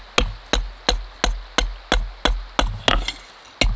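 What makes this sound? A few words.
hammer and anvil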